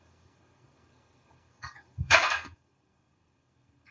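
Handling noise: after a quiet stretch, a faint short scuff just before two seconds in, then a loud half-second thump and scrape.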